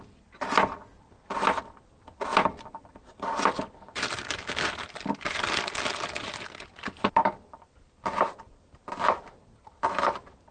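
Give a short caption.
Cooking prep at a small sink and counter.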